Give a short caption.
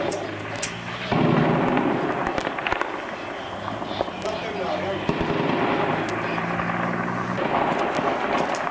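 Battlefield gunfire.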